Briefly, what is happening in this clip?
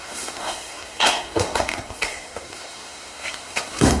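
Handling noise of a phone held in the hand: about five separate knocks and thumps with faint rustling between them.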